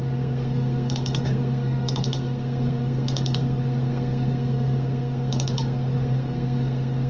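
Computer keyboard keystrokes in four short bursts of three or four quick taps each, over a steady low hum.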